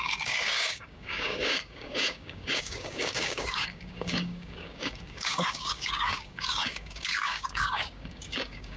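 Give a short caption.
Flaky freezer frost crunching as it is bitten and chewed, with some scraping: a long irregular run of crisp crunches.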